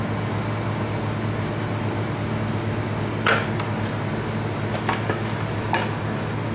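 Steady hum of a kitchen fan or refrigeration unit, with a few light taps and clicks as a thin baked disc and a silicone mould are handled on a metal baking tray. The sharpest tap comes about three and a half seconds in.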